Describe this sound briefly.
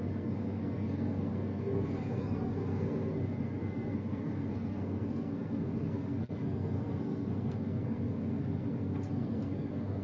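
Steady drone of a New Holland CR 8.90 twin-rotor combine heard from inside its cab while it harvests wheat: engine and threshing machinery running evenly with a steady hum.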